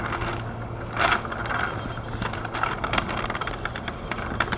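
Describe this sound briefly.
Homemade fan with a recycled 12 V DC motor running at full speed, with a steady low hum under the rush of its air. A sheet of paper held in the airflow flutters and crackles irregularly.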